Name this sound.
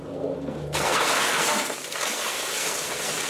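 water splash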